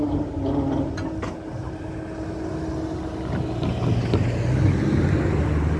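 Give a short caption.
Railroad crossing gate arms rising with a steady mechanism hum.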